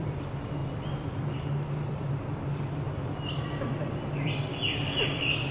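Birds chirping: short high calls about once a second, then a denser run of chirping in the last second and a half, over a steady low hum.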